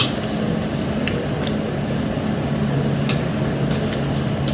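A few faint, scattered clinks of a metal spoon against a bowl, over a low steady hum.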